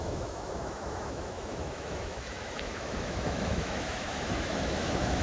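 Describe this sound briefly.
Ocean surf washing up a sandy beach: a broad rush of breaking waves and foam that swells and eases several times.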